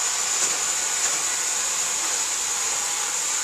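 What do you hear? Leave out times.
Robot vacuum cleaner running: a steady, high-pitched whir from its suction motor and brushes.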